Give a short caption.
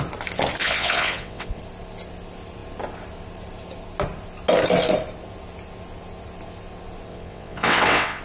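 Mixing-bowl handling sounds in short separate bursts.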